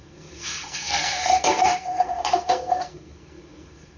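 A metal spoon scraping and clinking against the inside of an emptied condensed-milk tin, with a ringing metal tone. It lasts about two and a half seconds, then stops.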